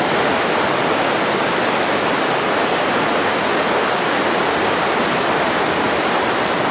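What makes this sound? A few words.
river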